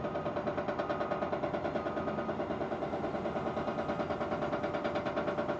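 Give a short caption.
Komatsu PC228LC-8 excavator's diesel engine running steadily under work, a fast even pulsing with a steady tone over it, as the machine digs and swings.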